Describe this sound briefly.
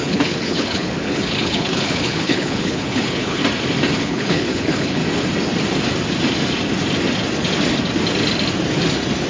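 Empty CSX coal hopper cars of a freight train rolling past at a steady speed: a continuous low rumble of steel wheels on rail with clickety-clack over the rail joints.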